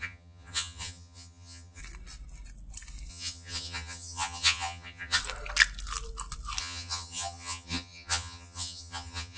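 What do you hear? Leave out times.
Close-miked crunching and chewing of KFC crispy fried chicken: many irregular crisp crackles from the fried coating, with softer chewing between them.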